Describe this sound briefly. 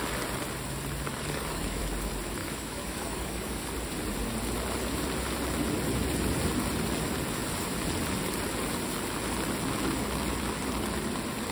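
Steady hiss of heavy rain.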